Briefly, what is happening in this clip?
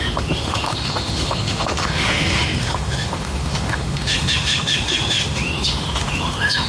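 Puppy eating from a ceramic bowl: a faint, steady run of small clicks and smacks from its mouth working the food and knocking the bowl.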